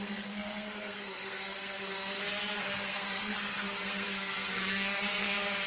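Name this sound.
drone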